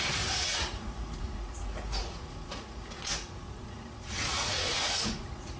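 A freshly sharpened flat-grind pocket knife slicing through a sheet of hand-held paper as a sharpness test: a hissing cut that ends under a second in and a second one from about four to five seconds in. A brief sharp click comes a little past three seconds in.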